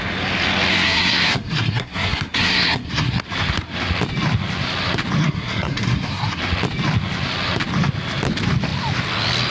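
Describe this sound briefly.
Pyrotechnic charges going off around CVR(T) tracked armoured vehicles.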